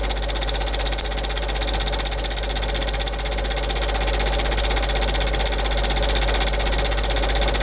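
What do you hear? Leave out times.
Super 8 film projector running: a steady mechanical whir from the motor and film transport, with a constant low hum underneath.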